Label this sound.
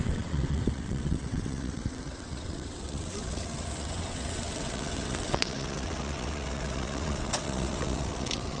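car engine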